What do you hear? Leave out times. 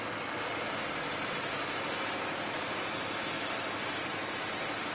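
Engine of a truck-mounted under-bridge work platform running steadily at idle while its hydraulic tower is swung upright.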